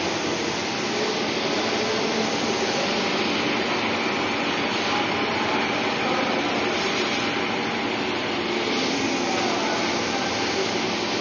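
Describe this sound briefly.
Steady hiss and hum of an automatic linear TIG seam welder at work, the arc burning while a motor-driven carriage carries the torch along the seam.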